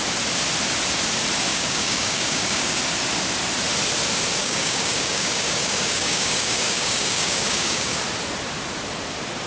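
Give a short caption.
Floodwater pouring over a hydro dam and churning in the white water below it.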